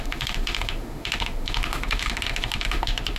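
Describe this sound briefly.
Typing on a KBDfans 60% custom mechanical keyboard with lubed Tecsee Neapolitan Ice Cream tactile switches and pudding keycaps: fast, continuous keystrokes.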